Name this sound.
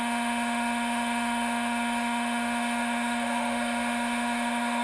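model airplane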